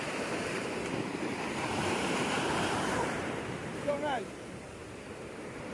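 Small ocean waves washing up a sandy shore, a steady rush of surf that swells to its loudest about halfway through and then eases, with wind buffeting the microphone.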